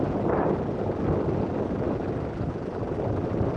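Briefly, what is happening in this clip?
Wind and wildfire rushing in gusts that swell and fade.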